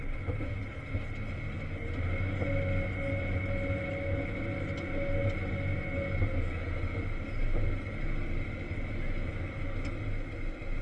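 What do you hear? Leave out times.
Volvo L70 wheel loader's diesel engine running under load, heard from inside the cab while it pushes snow.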